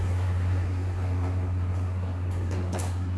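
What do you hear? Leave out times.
Chichibu Railway electric commuter train pulling away from a station platform: its motor whine rises steadily in pitch as it accelerates past, over a steady low hum. A few sharp clicks follow in the later part.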